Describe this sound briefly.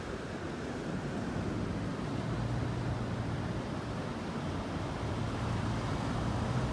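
Ocean surf breaking on a sandy beach: a steady rushing wash that swells and eases slowly.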